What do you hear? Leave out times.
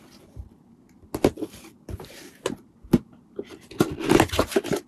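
Cardboard figure box handled and opened.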